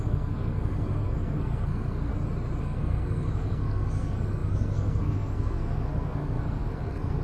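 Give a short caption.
A steady low engine rumble, like a vehicle running nearby, with faint high chirps above it.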